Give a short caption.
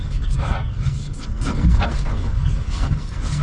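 A dog making short high-pitched sounds, over a steady low rumble and scattered clicks.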